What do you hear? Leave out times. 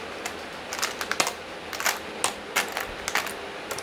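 Makeup brushes being dropped and set one by one into an organizer, making many light, irregular clicks and taps over a faint steady hiss.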